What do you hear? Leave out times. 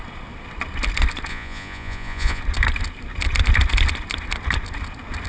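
Mountain bike riding down rocky singletrack, heard from a helmet-mounted camera: a low, gusting wind rumble on the microphone with frequent clatter and knocks as the tyres and bike go over loose rocks.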